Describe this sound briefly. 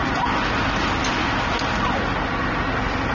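Conveyor donut fryer at work, making a steady running noise with a faint low hum as donuts fry in its oil. Scattered light clicks.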